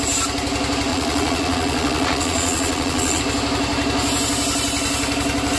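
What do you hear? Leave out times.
Sawmill saw machinery running with a steady, fast-pulsing drone and a strong low hum.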